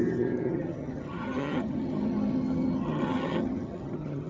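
Cattle mooing: several long, overlapping moos, with two shorter calls that swoop in pitch about one and three seconds in.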